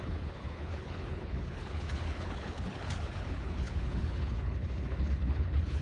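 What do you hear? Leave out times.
Heavy downpour on a car's roof and windshield, heard from inside the cabin as a steady hiss, over a constant low rumble of the car.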